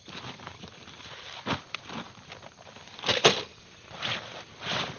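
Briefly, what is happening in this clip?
Heavy tent fabric rustling and scraping as it is unpacked and spread on the ground, with footsteps on dry leaf litter and a few sharper knocks of gear being handled. The sounds come in uneven bursts.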